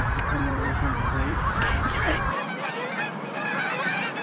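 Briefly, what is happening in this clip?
A large flock of Canada geese honking as it flies in, many overlapping calls.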